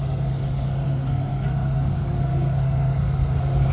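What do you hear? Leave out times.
Diesel locomotive engines of an approaching Florida East Coast Railway train: a steady low hum that grows slowly louder.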